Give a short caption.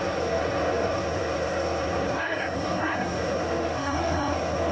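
CNC countertop machine running, its spindle and water-cooled cutter working around the edge of a round sink cutout in the slab. A steady hum made of many steady tones, even in level throughout.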